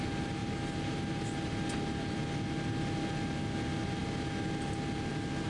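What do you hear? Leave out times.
Cabin noise of a Boeing 777-300ER in flight, its twin GE90-115B engines and the rushing airflow making a loud, steady deep roar.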